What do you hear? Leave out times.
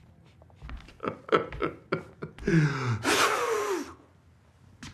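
A few short knocks.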